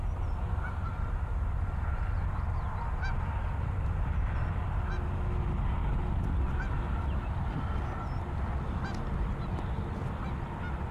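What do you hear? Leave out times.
Wind rumbling steadily on the microphone.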